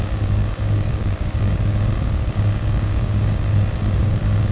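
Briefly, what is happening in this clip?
Room tone: a steady low hum under an even hiss.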